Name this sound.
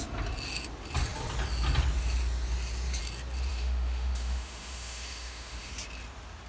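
spray can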